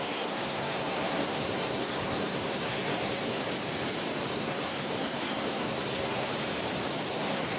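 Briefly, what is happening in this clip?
Ocean surf breaking steadily on a sandy, rocky beach.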